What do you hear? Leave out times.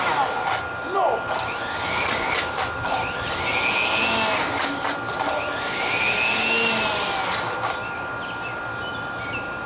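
Corded electric string trimmer running while it cuts tall, thick weeds, its motor whine dipping and rising over and over as the line bogs in the growth and recovers.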